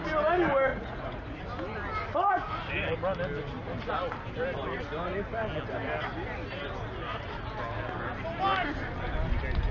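Men's voices calling out and chatting across an outdoor ball field, with one loud shout about two seconds in.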